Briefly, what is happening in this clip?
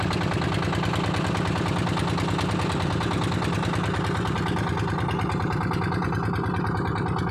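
A river boat's engine running steadily, driving a long propeller shaft through a belt and pulley as the boat moves across the water.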